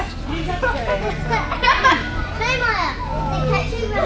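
Children's voices: high-pitched chatter and squeals that sweep up and down in pitch, over a low steady hum.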